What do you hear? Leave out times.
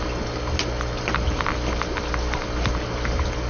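Steady running water from an aquaponics system, over a low steady hum, with scattered faint clicks as a knife cuts through a foam pool noodle.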